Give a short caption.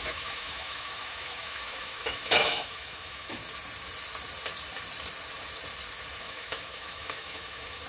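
Food frying with a steady sizzle in an aluminium pot on a gas stove, with light clinks and scrapes as it is stirred.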